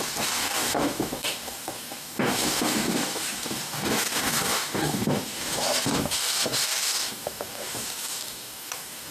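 Scattered knocks and clicks of a plastic pitcher and containers being handled on a stainless steel worktable, with a couple of brief rustling swishes in the middle.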